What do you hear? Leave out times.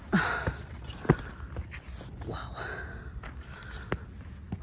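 Footsteps on bare rock and loose stones of a steep trail: irregular scuffs and sharp clicks of shoes on stone, with hard breathing from the climb.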